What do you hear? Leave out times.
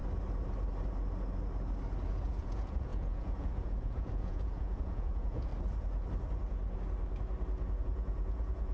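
Steady, loud low drone inside a semi-truck's cab as it cruises at highway speed: engine and road noise together, with a faint steady hum riding on top.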